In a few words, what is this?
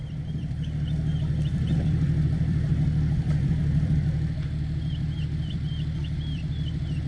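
vehicle engine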